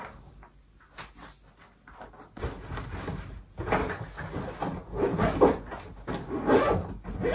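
Backpack being packed and zipped: a run of short, irregular fabric rustles and zipper pulls.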